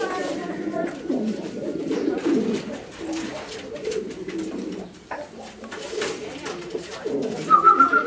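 Several domestic pigeons cooing, their low rolling coos overlapping one another continuously; the cocks in front bow as they coo, the bow-coo display of male pigeons.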